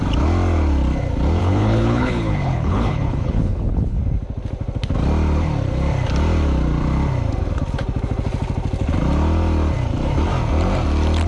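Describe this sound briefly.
Yamaha WR250R dual-sport motorcycle's single-cylinder four-stroke engine under load on trail, revving up and down over and over as the throttle is worked.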